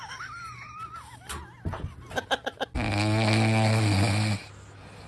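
A French bulldog puppy snoring: one long, loud, deep snore starting about three seconds in and lasting over a second. Before it, a dog's high wavering whine and a few short yips.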